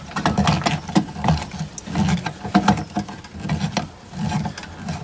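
Hand screwdriver driving a cover-plate screw into a steel electrical box: a run of small, irregular clicks and scrapes as the screw is turned.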